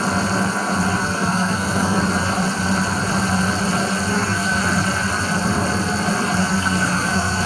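DJI Phantom 4 Pro quadcopter's propellers humming steadily just overhead, rising in pitch near the end.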